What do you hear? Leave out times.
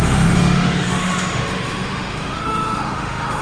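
Motorcycle riding in traffic: engine and road noise with a low wind rumble on the microphone.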